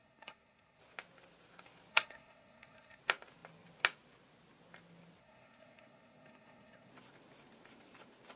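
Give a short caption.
Plastic parts of a Swivel Sweeper clicking and scraping as they are handled and pried apart: scattered sharp clicks and taps.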